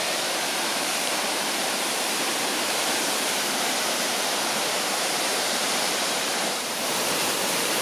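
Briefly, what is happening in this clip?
The Gollinger Waterfall (Schwarzbach) pouring over rocks: a loud, steady rush of falling water, shifting slightly in level now and then.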